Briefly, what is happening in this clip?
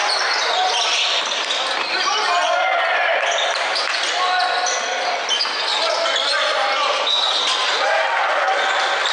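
Basketball game on a hardwood court in a large echoing gym hall: the ball bouncing as it is dribbled, with players' and spectators' voices throughout and brief high squeaks late on.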